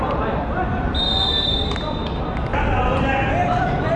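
Players shouting on a football pitch, with one steady whistle blast of about a second a little after the first second and a sharp knock, like the ball being kicked, as it stops.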